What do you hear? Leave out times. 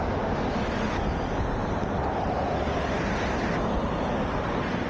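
Rushing wind and road noise from riding a bicycle, wind buffeting the camera microphone.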